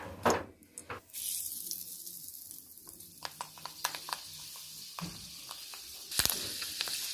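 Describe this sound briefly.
A metal wok on a clay stove sizzling as it heats.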